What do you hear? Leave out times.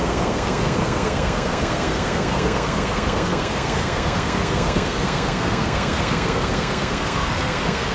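River water pouring over a low concrete weir into a churning whitewater pool: a loud, steady rush.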